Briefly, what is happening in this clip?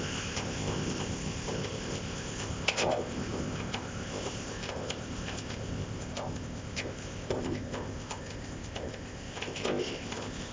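Steady hiss of typhoon rain, with scattered sharp ticks of drops striking nearby surfaces.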